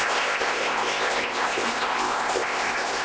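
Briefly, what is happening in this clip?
Audience applauding steadily, a dense sound of many hands clapping.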